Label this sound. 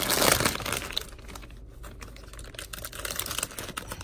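plastic wrap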